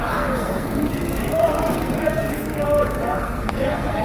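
Several passers-by talking at once over the low hum of a busy city street, heard in binaural stereo; a single sharp click comes shortly before the end.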